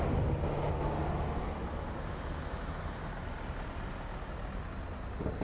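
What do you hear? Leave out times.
Road traffic: engines of passing vehicles hum steadily.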